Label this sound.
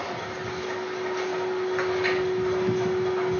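tones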